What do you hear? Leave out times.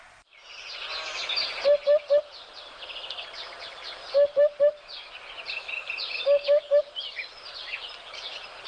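Birdsong ambience: many small birds chirping and twittering.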